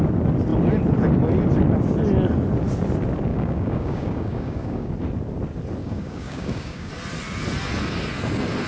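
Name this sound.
snowmobile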